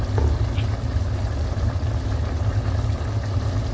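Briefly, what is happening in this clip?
Catfish stew simmering and bubbling in a steel pot: a steady sizzling hiss broken by a few sharp pops.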